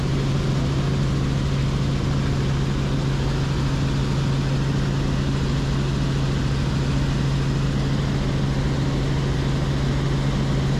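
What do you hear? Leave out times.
Robinson R44 Clipper helicopter in flight, heard from onboard: the piston engine and rotors give a loud, steady drone with a strong low hum.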